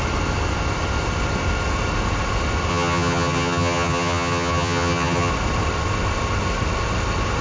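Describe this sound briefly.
Yamaha YZF-R6S sport bike's inline-four engine running at steady cruising revs, under heavy wind rumble on the microphone.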